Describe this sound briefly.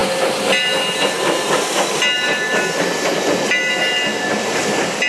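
Steam trains rolling across railway bridges, their wheels clattering rhythmically over the rail joints with some ringing metallic squeal in the first part.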